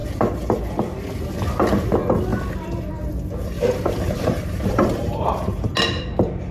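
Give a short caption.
Metal wire whisk stirring thick cornmeal cake batter in a glass bowl.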